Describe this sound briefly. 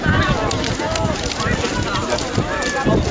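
Hoofbeats of animals galloping over dry ground.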